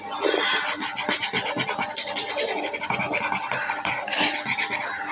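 Felt-tip sketch pen scratching over paper in quick, uneven back-and-forth strokes as a small cut-out is coloured in.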